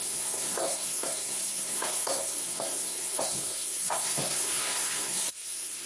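Minced garlic sizzling in a nonstick wok, stirred with a wooden spatula whose repeated strokes scrape and knock against the pan. Near the end the sound drops suddenly to a quieter, steadier sizzle.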